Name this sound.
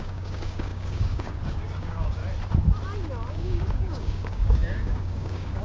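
footsteps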